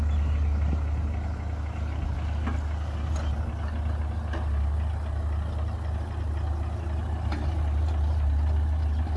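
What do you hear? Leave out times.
Loaded UD dump truck's diesel engine running steadily as the truck drives over soft soil.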